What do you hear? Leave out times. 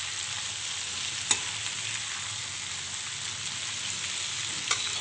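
Chickpeas frying in hot oil with cumin in a kadhai, sizzling steadily as they are stirred with a metal slotted spoon. A few sharp clinks of the spoon against the pan.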